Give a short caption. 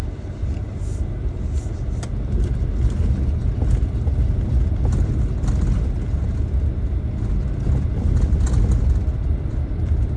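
Car driving on a dirt and gravel road, heard from inside the cabin.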